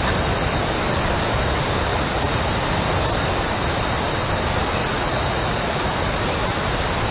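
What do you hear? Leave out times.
Rainforest insect chorus.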